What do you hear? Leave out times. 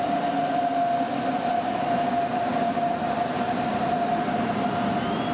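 Electric train running through a station: a steady rumble of wheels on the rails.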